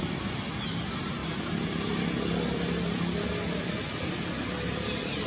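Steady low rumble of a running vehicle engine, with a few faint, short high chirps over it.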